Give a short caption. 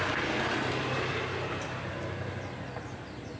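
Restored motorcycle's engine running steadily.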